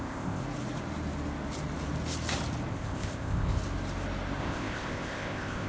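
Steady low hum of street and shop background noise, with a few brief faint rustles about one and a half and two seconds in as gloved hands handle parsley and lettuce.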